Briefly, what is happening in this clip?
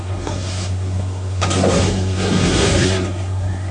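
Oven door opened and a ceramic baking dish slid in onto the rack.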